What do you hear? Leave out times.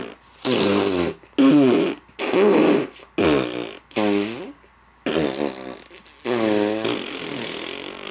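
A woman and a boy making fart noises with their mouths, blowing raspberries through pursed lips one after another. There are about a dozen short blasts.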